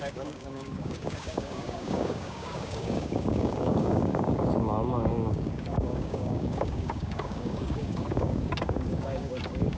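Wind on the microphone aboard a small wooden outrigger fishing boat, with people talking in the background. A single sharp knock about five and a half seconds in is the loudest sound.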